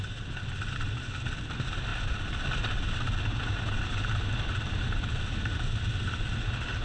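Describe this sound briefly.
Skis running fast over groomed, packed snow: a steady hiss and scrape, with wind rumbling on the camera microphone.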